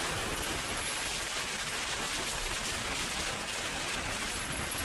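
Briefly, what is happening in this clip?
SWIWIN 300 RC model jet turbine running with a high whine over a steady rushing noise.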